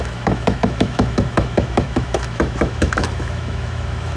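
A hammer rapping quickly on an ice-glazed car door, about fifteen sharp knocks at roughly five a second, breaking the ice that has frozen the door shut. The knocking starts about half a second in and stops a little after three seconds.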